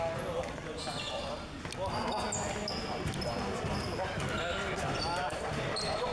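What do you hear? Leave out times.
A basketball bouncing on a hardwood gym floor amid players' shouts and chatter, echoing in a large hall.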